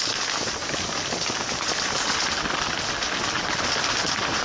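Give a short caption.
Mountain bike rolling along a gravel and dirt track: a steady crunch of tyres on grit, dotted with small clicks and rattles.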